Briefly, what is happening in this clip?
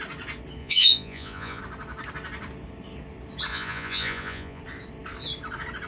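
Pet parrots, a lovebird and green-cheeked conures, chattering and chirping in short runs of calls.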